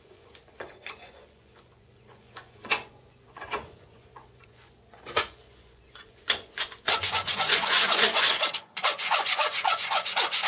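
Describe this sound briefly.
Hand file rasping across a cast aluminium part clamped in a bench vise, in fast, even strokes.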